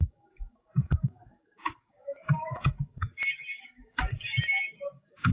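Computer mouse clicking, a string of irregular clicks and taps, with a couple of brief high tones about three and a half and four and a half seconds in.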